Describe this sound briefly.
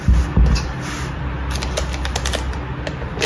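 Silicone spatula stirring and squishing soft choux dough with egg in a metal pot, with wet slaps and scrapes against the pot.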